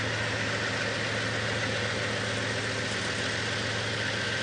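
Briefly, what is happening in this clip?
Canadian Pacific diesel-electric locomotives rolling slowly past, their engines running with a steady low drone and a steady high-pitched whine over it.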